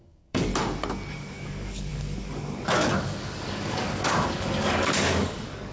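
Metal morgue cabinet doors and body trays being pulled open: a series of clunks and sliding scrapes over a steady low hum, ending with a sharp click.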